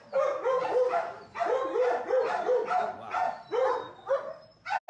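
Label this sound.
dog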